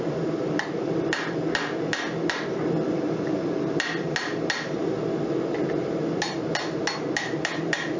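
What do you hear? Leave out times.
Hand hammer striking red-hot 1080 high-carbon steel on an anvil while a railroad spike knife is forged, in bursts of several quick blows with pauses between. Each blow rings briefly, and a steady low hum runs underneath.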